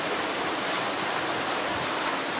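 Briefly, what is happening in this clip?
Floodwater from heavy rain surging past in a fast torrent: a steady, unbroken rush of water.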